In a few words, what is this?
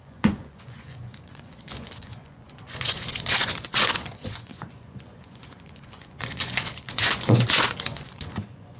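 card pack wrapper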